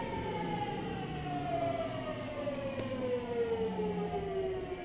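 Hitachi GTO-VVVF inverter and traction motors of a Seibu 6000 series train heard from inside the car: a whine of several tones falling steadily in pitch as the train slows under electric braking, over the rumble of the wheels.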